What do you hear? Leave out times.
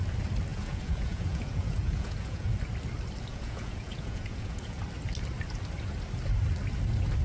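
Soft rain falling on a rooftop, single raindrops ticking sharply now and then over a steady low rumble.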